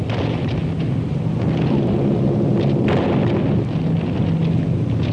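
Steady drone of a B-17 bomber's engines, with flak shells bursting around it in three bangs: just after the start, about three seconds in, and near the end.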